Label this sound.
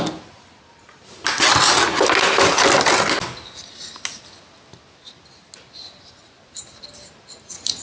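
plastic packaging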